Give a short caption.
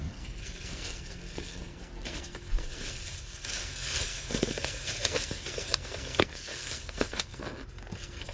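Thin plastic carry-out bag rustling and crinkling as takeout is unpacked, with irregular clicks and taps from a clear plastic clamshell food container.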